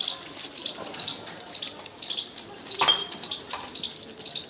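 Water running from a garden hose and splashing onto a car and wet paving. About three seconds in there is one sharp knock or clatter, the loudest sound.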